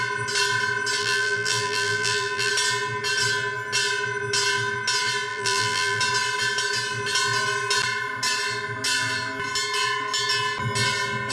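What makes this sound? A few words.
temple bell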